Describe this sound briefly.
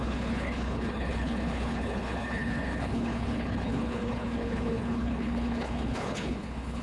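Front-loader garbage truck's diesel engine held at raised revs to drive the hydraulics as the arms lift a trash container up over the cab.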